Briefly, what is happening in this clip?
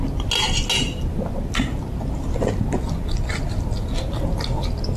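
Close-up chewing of bamboo shoot soup.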